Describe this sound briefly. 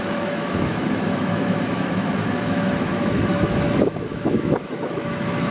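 The electric blower of an inflatable bounce house running with a steady hum. Over it come short bursts of laughing and squealing voices, and the hum shifts at several cuts.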